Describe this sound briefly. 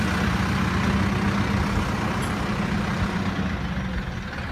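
A motor vehicle's engine idling.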